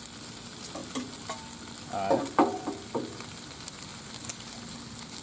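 Steak, onions and peppers with melted cheese sizzling on the Blackstone 22-inch griddle's flat steel top, with a metal spatula scraping and clicking against the plate as the meat is worked. The sizzle cuts off near the end.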